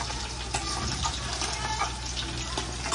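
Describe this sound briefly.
Fish frying in a pan with a steady sizzle, with a few short kitchen knocks and clatters from food being handled at the cutting board.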